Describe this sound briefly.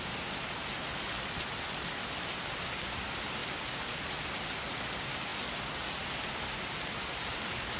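Heavy rain mixed with falling hailstones pelting paving, a road and a garden: a dense, steady hiss of rain on hard surfaces.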